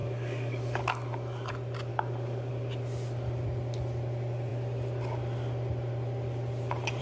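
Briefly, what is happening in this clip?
Plastic pieces of a toy Play-Doh noodle maker clicking and knocking as the dough is pressed through it and handled, in scattered taps throughout, over a steady low hum.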